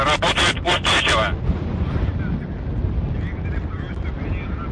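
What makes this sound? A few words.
radio voice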